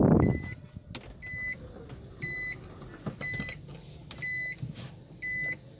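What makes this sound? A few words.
car chime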